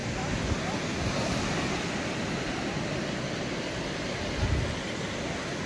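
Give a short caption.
Sea surf washing and breaking, with wind rumbling on the microphone.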